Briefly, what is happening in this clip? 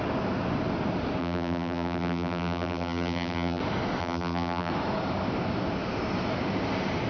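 Jet airliner engines heard across the airfield: a steady, continuous rush with a faint steady whine under it.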